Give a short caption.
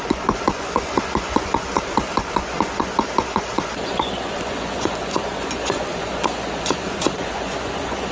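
Cleaver chopping on a round wooden chopping board.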